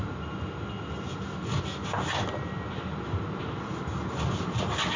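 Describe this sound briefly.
Kitchen knife cutting through the thick peel of a citron on a wooden cutting board: the blade rubs through the rind.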